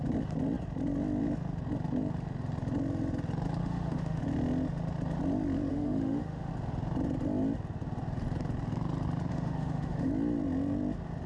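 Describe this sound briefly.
Motorcycle engine running steadily while riding, its pitch rising and falling now and then with the throttle.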